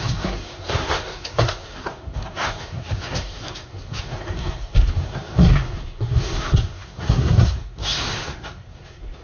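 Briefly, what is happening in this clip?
Irregular thumps, knocks and scrapes from a boxed sofa and its cardboard packaging being moved and handled.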